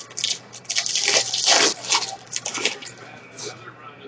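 Foil wrapper of a baseball card pack being torn open and crinkled, a run of crackling rips over the first three seconds.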